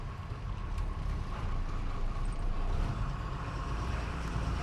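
Heavy truck engine running steadily under way, heard from inside the cab as a loud low drone over road noise.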